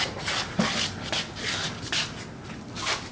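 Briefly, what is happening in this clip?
A heavily loaded welding cart, carrying a welder and a gas cylinder, being pushed and dragged into place by hand: irregular rattles, knocks and metallic clanks.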